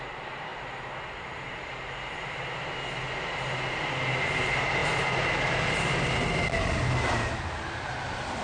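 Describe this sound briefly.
Class 66 diesel locomotive's two-stroke V12 hauling a freight train, approaching at speed and passing close.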